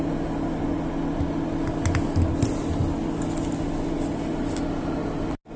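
Steady low hum with a few faint, light clicks and taps through the middle. The sound cuts out for a split second near the end.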